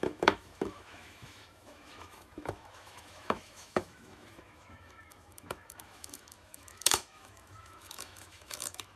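Clear plastic shrink-wrap being torn and peeled off a cardboard box: a string of short, sharp crackles and rips at irregular intervals.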